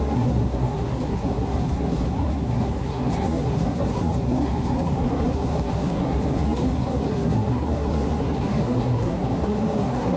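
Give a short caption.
Kashima Rinkai Railway diesel railcar running along the line, heard from inside the passenger cabin: a steady low rumble of engine and wheels on rail.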